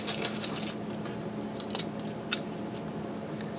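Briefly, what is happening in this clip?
Thin clear plastic bag crinkling and rustling as a small keychain is handled and pulled out of it, with scattered sharp clicks and ticks throughout.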